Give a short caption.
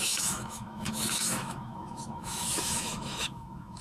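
Sheet of 15 cm origami paper being folded in half and the crease pressed flat with fingertips against a tabletop: several bouts of paper rubbing and rustling.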